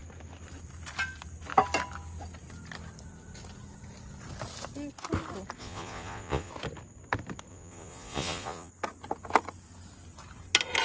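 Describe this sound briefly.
Scattered sharp clicks and knocks of camping gear being handled: a compact portable gas stove and its hard plastic case are taken out and set down on a wooden bench.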